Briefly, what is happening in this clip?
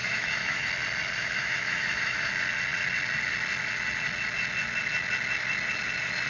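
Simulated diesel locomotive engine sound from the ESU sound decoder in an N-scale Kato F40PH model, played through its tiny speaker.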